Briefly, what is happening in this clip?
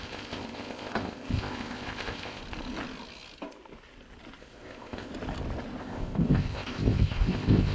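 Wind buffeting an action-camera microphone on a fast mountain-bike descent, with tyres rolling over a dirt trail and knocks and rattles from the bike over bumps.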